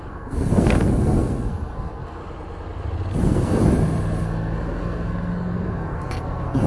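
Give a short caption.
Road traffic passing close by.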